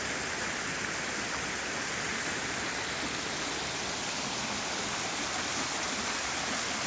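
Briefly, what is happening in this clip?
Small mountain stream rushing and splashing over boulders and little cascades: a steady rush of water.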